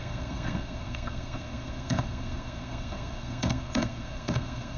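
A few separate computer keyboard key presses, about four clicks spread over several seconds, as text is deleted with the backspace key.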